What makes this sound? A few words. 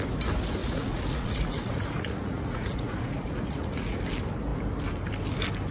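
cutlery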